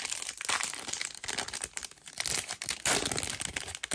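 An NBA Hoops trading card pack's wrapper being torn open and handled, with irregular crinkling and tearing.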